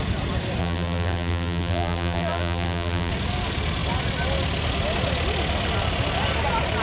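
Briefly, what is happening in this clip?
Small vintage farm tractor engines running slowly as they pass, a steady low drone, with people chattering over it.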